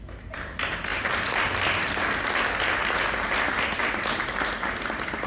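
Audience applauding an award presentation: many hands clapping, starting about a second in and fading near the end.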